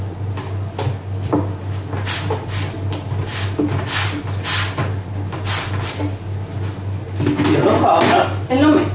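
Hands working a sticky dough ball inside a plastic container: repeated short rustling, slapping strokes about twice a second, with the odd bump of the plastic tub, over a steady low hum. A woman's voice starts speaking near the end.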